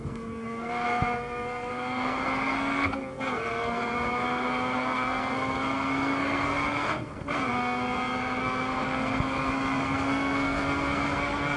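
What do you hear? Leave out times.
The 3.4-litre flat-six of a 2013 Porsche Boxster S (981), heard from inside the cabin, pulling hard through the gears.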